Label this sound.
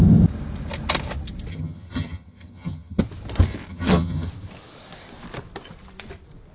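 car interior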